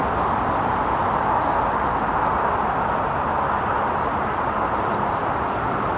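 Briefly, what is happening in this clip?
Steady wind noise on the microphone over outdoor ambience.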